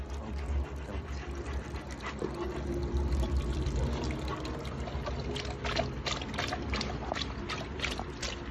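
A Doberman lapping water from the spout of a running garden fountain, about three laps a second from about halfway in, over the steady trickle of the fountain.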